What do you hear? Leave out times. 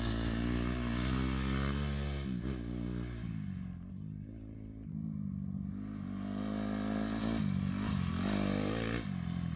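Honda CRF250R four-stroke single-cylinder motocross bike revving up and down as it rides the dirt track.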